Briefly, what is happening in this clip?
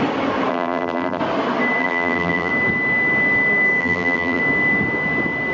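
Steady station noise on a Shinkansen platform, with an E5-series Hayabusa train standing at the platform.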